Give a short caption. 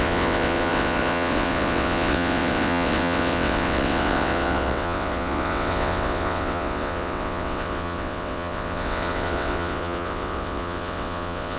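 Caterpillar D7F crawler dozer's diesel engine idling steadily, its pitch drifting slowly up and down.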